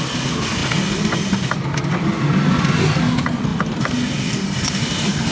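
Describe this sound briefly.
A steady low engine-like hum throughout, with a few sharp metallic clicks and clinks as an oil filter is worked by hand under the truck.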